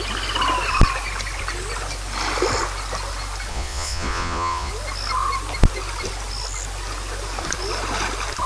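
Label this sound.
birds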